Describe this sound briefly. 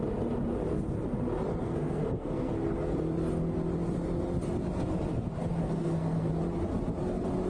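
Maxi-scooter engine running at road speed under heavy wind rush on the microphone; its pitch rises and falls slowly as the throttle changes.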